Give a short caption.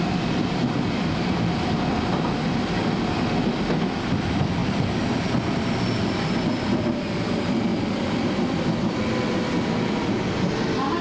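Nagoya subway train on the Meikō Line running between stations, heard from inside the car.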